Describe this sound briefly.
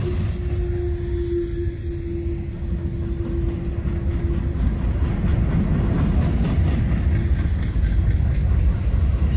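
Freight train of covered hopper cars rolling past on curved track: a steady low rumble of steel wheels on rail, with wheel squeal from the curve.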